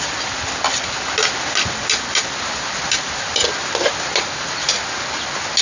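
Metal spoon tapping and scraping against a plate as chopped vegetables are pushed off it into a wok: about a dozen sharp, irregular clicks over a steady hiss.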